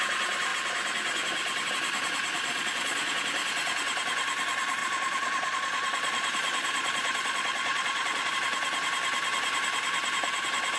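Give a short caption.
1995 Honda CBR600F3's inline-four engine cranking over on its electric starter with the spark plugs out and no ignition coils fitted.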